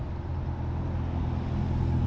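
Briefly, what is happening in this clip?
Car engines running at low revs with a steady low rumble.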